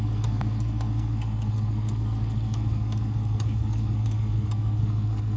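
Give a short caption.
A car engine idling steadily.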